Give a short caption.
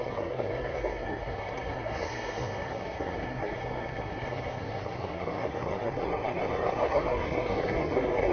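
Truck sounds over a steady background din.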